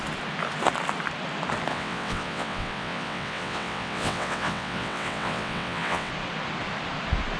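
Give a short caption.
Footsteps on the forest floor, with a run of small cracks and crunches from twigs and litter underfoot.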